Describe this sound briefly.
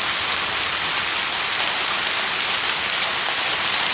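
Steady rain falling: an even hiss with a few faint drop ticks scattered through it.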